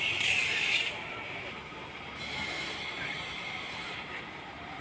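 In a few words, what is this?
angle grinder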